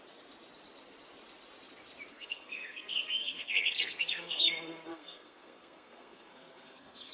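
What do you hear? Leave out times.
Birds singing outdoors in busy runs of quick rising and falling chirps, pausing and starting again several times.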